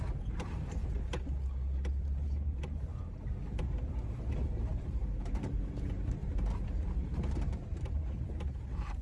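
Jeep Wrangler JK's engine pulling under load as it climbs a steep dirt trail, heard from inside the cab as a steady low drone. Scattered knocks and rattles come through over it from the rough ground.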